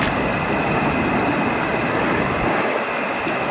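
Night insects calling steadily in several high-pitched tones, over a faint even hiss.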